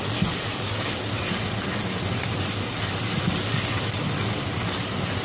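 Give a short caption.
Ground spice paste with lemongrass and leaves sizzling steadily as it fries in oil in a pan, being fried until fragrant. A silicone spatula stirring it gives a few soft scrapes.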